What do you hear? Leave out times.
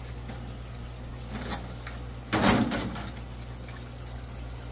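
Stiff clear plastic packaging handled as a toy truck is lifted out of it.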